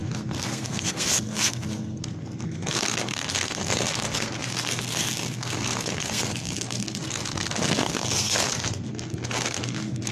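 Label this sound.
food wrapper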